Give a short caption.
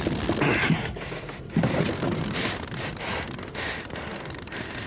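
Large conventional fishing reel being cranked under the heavy load of a hooked Greenland shark, its gears and ratchet clicking rapidly.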